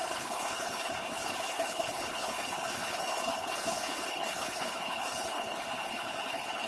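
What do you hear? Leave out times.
Tamiya Spray-Work Basic air compressor running with a steady hum and a high whine. Over it, the airbrush's hiss of air comes and goes as the trigger is worked.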